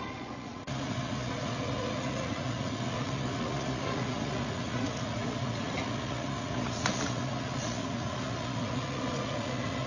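Pot of soup boiling hard on a gas burner: a steady rushing bubbling with a low hum underneath, starting about half a second in. Two brief splashes about two-thirds of the way through as pieces of dough are dropped into the pot.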